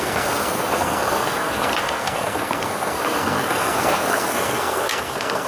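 Chunks of pork frying in a large pan of bubbling lard: a steady sizzle with scattered crackles and pops.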